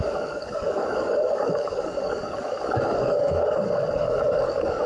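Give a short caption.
Muffled underwater water noise picked up by a submerged camera while snorkeling.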